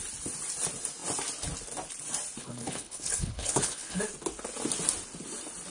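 A cardboard box being handled as a plastic-wrapped tent is worked out of it: irregular scraping and light knocks of cardboard, with two heavier thumps about one and a half and three seconds in.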